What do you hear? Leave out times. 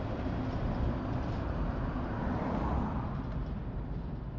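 Peterbilt 379 semi-truck pulling a loaded car-carrier trailer along a street, its diesel engine note stepping in pitch a few times, with cars driving past.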